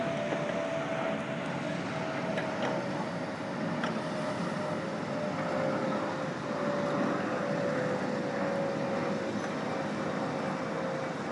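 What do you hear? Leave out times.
Demolition-site machinery, with excavators working rubble, heard from above as a steady mechanical din.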